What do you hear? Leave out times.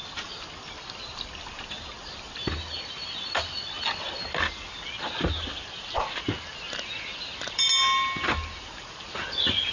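Forest ambience with birds calling, broken by scattered sharp knocks and scrapes of hand work on stone and mortar with a trowel.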